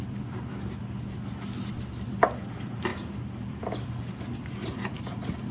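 A few light clicks and taps of an O2 sensor wire being handled and fed up through a hole in a car's floor pan, the sharpest about halfway through, over a steady low hum.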